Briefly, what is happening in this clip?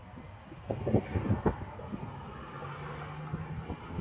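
Road traffic at an intersection: a low hum of nearby cars with engine tones.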